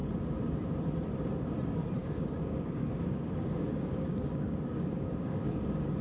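Steady cabin noise of an Airbus A320 moving along the ground, heard from inside the cabin: an even, deep rumble of engines and rolling, with no sudden events.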